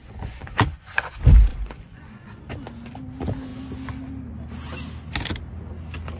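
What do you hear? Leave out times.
Clicks and knocks of a camper's screen door and door latch being handled as the door is pushed open.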